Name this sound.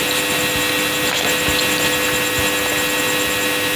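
electrical hum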